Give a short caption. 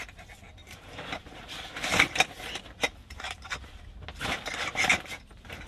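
Camping gear being packed by hand: the metal frame of a folding camp bed clicking and clattering as it is collapsed, with rustling and scraping of fabric and bags in between.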